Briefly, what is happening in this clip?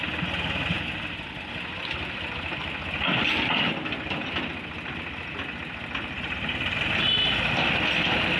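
Tractor's diesel engine running under load while its hydraulic tipping trailer dumps soil.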